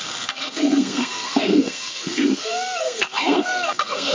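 A long-handled metal spatula stirring and scraping food frying in a large iron karahi, in repeated strokes under a sizzle. There is one sharp knock of metal on the pan about two and a half seconds in.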